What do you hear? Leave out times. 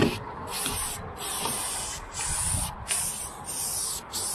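Aerosol spray-paint can spraying in short hissing bursts that start and stop again and again as a graffiti outline is painted.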